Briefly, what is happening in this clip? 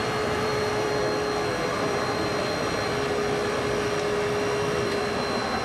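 Battery-powered Hurst Jaws of Life hydraulic spreader running with a steady motor-and-pump whine as it spreads the car door open.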